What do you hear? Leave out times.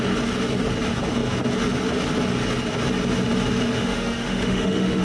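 Passenger ship's engines running with a steady low drone and hum, heard from on board.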